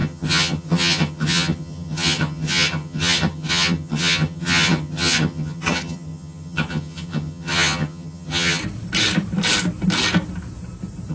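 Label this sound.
ratchet wrench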